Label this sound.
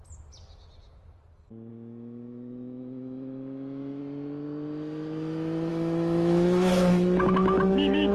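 vehicle engine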